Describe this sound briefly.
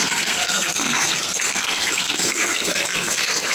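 Batter-coated purnam burelu deep-frying in hot oil, a steady dense sizzle and crackle of bubbling oil around the dumplings.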